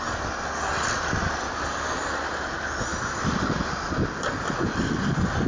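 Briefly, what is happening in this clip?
Electric radio-controlled race cars running around the track, their motors giving high thin whines that rise and fall in pitch as they speed up and slow down.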